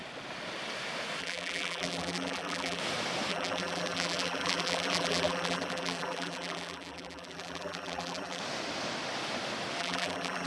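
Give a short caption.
Calm sea water lapping and washing around a camera held at water level, with wind on the microphone.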